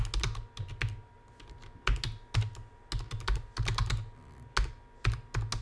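Typing on a computer keyboard: irregular runs of key clicks, with a short pause a little over half a second in.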